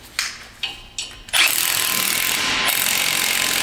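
A few light metal clicks, then about a second and a half in a powered ratchet starts up and runs steadily, undoing fasteners while the front hub of a Nissan Skyline R34 is taken off.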